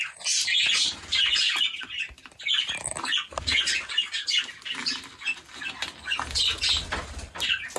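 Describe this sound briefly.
Young cockatiels shuffling and pecking about in sand strewn with shells: irregular soft scratching, rustling and small clicks.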